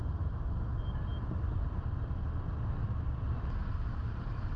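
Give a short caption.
Royal Enfield Continental GT650's 650 cc parallel-twin running at cruising speed, under heavy wind rush and road noise on the handlebar camera.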